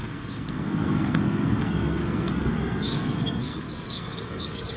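Outdoor ambience: a low rumble swells for a couple of seconds. From about three seconds in, a small bird sings a fast run of high chirps.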